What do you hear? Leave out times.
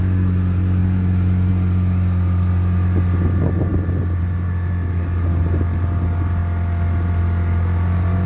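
Small motorboat's engine running steadily under way, heard from on board with a constant low hum.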